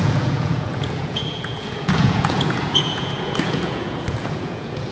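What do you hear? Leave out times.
Table tennis ball clicking off paddles and table during a rally, with sneakers squeaking briefly on the sports-hall floor a couple of times, all echoing in the large hall.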